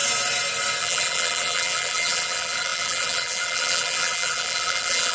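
Covington lapidary slab saw's diamond blade cutting through a slab of labradorite: a steady, even grinding whine with a few held tones and a hiss over it.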